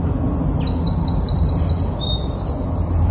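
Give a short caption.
A small songbird singing.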